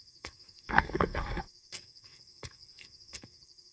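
Footsteps of zori sandals on wooden floorboards: a louder cluster of scuffing steps about a second in, then light single clicks about three a second.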